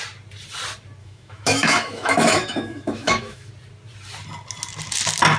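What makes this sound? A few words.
shells in colander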